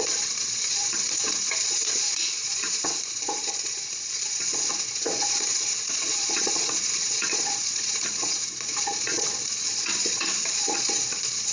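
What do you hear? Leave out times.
Sliced onion and shallots sizzling in hot oil in a pan while they are stirred, with frequent short scrapes and clicks of the utensil against the pan over a steady frying hiss.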